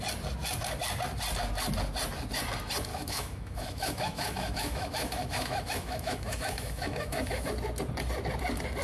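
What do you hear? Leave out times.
Hacksaw cutting a thin PVC panel. A few separate knocks and taps come first.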